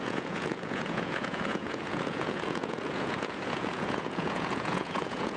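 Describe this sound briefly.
Dense, unbroken crackling and popping of many fireworks and firecrackers going off all over a city, the individual bangs blurring together.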